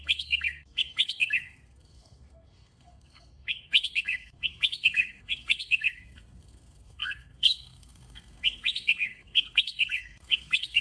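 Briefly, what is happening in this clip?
Red-whiskered bulbul singing.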